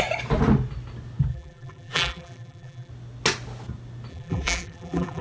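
Single sharp hand claps, about five of them spread a second or so apart, the loudest about two seconds in.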